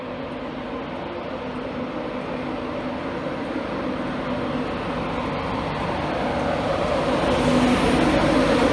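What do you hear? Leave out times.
LNER Class 91-hauled InterCity 225 train running into the platform, growing louder as it passes close by, with high wheel and brake squeals as it slows.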